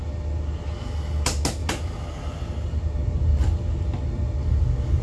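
Low, uneven rumble aboard a slow-moving motor yacht on its open deck, with three quick sharp clicks about one and a half seconds in and two fainter clicks a couple of seconds later.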